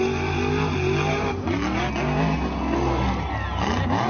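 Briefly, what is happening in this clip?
Monster truck engine revving hard, the revs climbing and dropping again and again as the truck is driven through its freestyle run.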